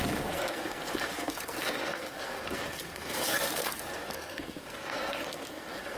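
Mountain bike rolling over a rough dirt singletrack: irregular clicking and rattling from the bike over bumps, with the hiss of tyres on dirt.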